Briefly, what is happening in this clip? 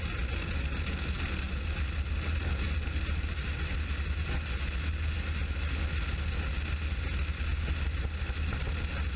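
Rotec nine-cylinder radial aero engine of a Nieuport 28 replica running steadily in cruise flight, heard from outside on the fuselage with heavy wind rush over the microphone. Level and pitch hold constant throughout, with no sign of a miss or power loss.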